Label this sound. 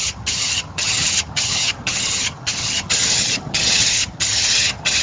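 spray can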